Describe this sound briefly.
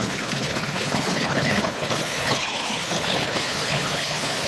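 Battery-powered ride-on toy vehicles running over a dirt track: a toy Harley-Davidson motorcycle and a kids' ATV.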